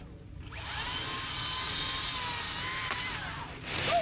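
Power saw cutting through a tree branch, running steadily for about three seconds, with a brief burst at the start and another near the end.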